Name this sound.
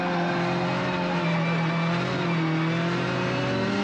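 race car engine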